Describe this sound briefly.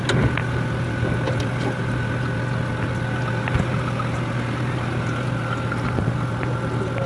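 Steady low mechanical hum, with scattered light clicks and taps from hands and hand tools working among the hoses and parts of a car's engine bay.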